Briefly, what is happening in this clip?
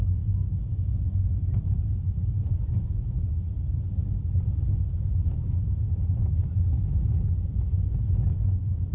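Steady low rumble of a bus's engine and road noise, heard from inside the passenger cabin while it drives.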